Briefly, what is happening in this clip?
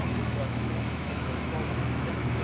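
Pro Stock pulling tractor's turbocharged diesel engine idling steadily.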